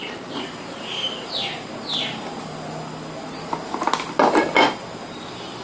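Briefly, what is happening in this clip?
Plastic charger case and circuit board handled and set down on a wooden table: a few light clicks.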